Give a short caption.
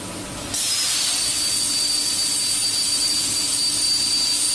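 CNC plasma cutter's Hypertherm torch cutting metal plate.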